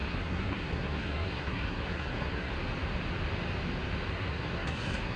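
Steady low hiss and hum of background room noise, with a faint brief rustle about four and a half seconds in.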